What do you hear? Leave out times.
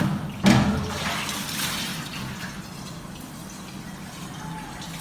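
Water splashing and sloshing as dishes are washed by hand in a metal basin.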